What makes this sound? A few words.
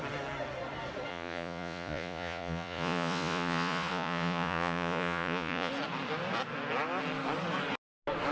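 motocross bike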